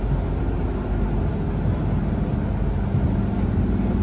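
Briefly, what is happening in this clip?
Steady hum and low rumble of a stationary Tangara electric train's onboard equipment, heard from inside the carriage.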